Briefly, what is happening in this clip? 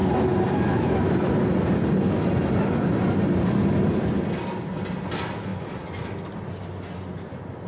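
Freight train of tank cars rolling past, steel wheels clicking over the rail joints with a light wheel squeal.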